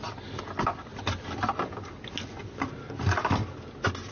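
Light clicks, knocks and scrapes of a hard plastic e-bike battery case being handled as the 18650 cell pack is slid out of it, scattered and irregular.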